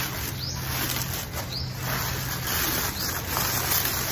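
Honeycomb kraft-paper packing wrap rustling and crinkling as it is pulled out and handled.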